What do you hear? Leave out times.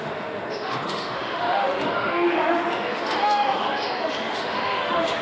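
Basketball game sounds: a ball bouncing on a hardwood court under a steady murmur of crowd voices.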